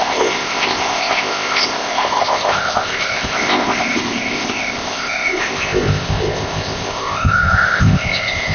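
Many birds chirping and calling in short rising-and-falling notes over a steady high-pitched drone, with low thumps and rumbles in the second half.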